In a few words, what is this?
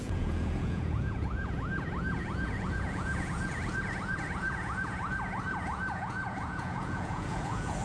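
siren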